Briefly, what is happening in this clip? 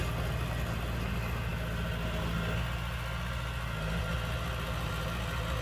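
Heavy diesel engine of a dump truck or bulldozer running steadily.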